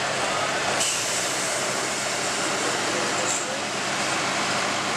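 Diesel engine of a large four-wheel-drive Case International farm tractor running steadily.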